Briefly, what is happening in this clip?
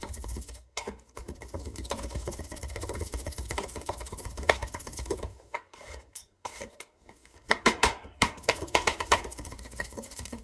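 Two metal spatulas chopping and scraping rapidly against the steel cold plate of a rolled ice cream machine, a fast irregular clatter of clicks as they break up frozen ice cream with chocolate wafer pieces.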